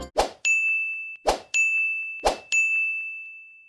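Three bell-like dings about a second apart: each is a sharp strike followed by a single ringing tone that fades away, with the last one dying out near the end.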